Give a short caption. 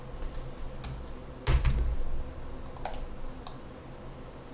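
Scattered computer mouse clicks, about ten of them at irregular spacing.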